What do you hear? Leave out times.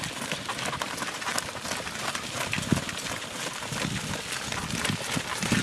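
Hooves of a small herd of cattle trotting on a dry dirt trail: an irregular patter of thuds.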